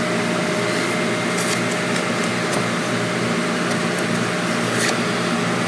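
A steady mechanical hum with a faint whine, like a fan or appliance running. A few faint, short papery ticks come as a stack of Polaroid photo prints is shuffled by hand.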